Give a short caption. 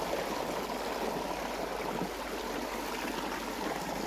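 Water running and swirling steadily in a whirlpool, with a few brief knocks scattered through.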